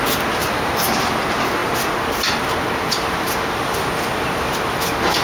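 Steady background hiss with a scattering of short, sharp clicks and ticks; the loudest comes a little under two and a half seconds in.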